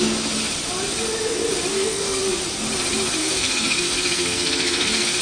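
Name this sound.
air blow gun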